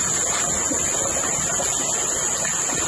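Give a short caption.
Steady, high-pitched insect chorus.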